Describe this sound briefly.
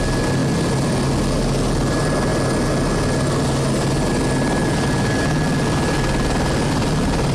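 Helicopter's turbine engine and rotor running steadily on the ground, heard from inside the cabin: a constant drone with a thin steady high whine over it.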